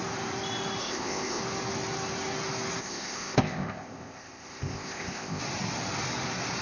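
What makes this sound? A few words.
explosion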